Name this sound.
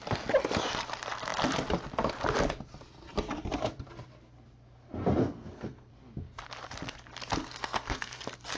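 foil wrapper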